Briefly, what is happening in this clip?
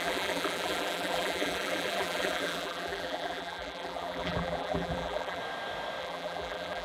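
Einhell heat gun blowing hot air, a steady rush with a high whine, shrinking heat-shrink tubing over soldered wire joints.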